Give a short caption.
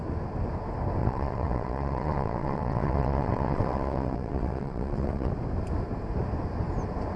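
Cab-interior sound of a Scania 111 Super truck's 11-litre six-cylinder diesel engine running while it drives. The engine noise is loud and steady.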